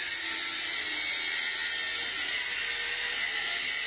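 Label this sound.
angle grinder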